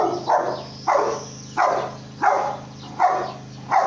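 A dog barking repeatedly, about six barks evenly spaced roughly two-thirds of a second apart, over a steady low hum.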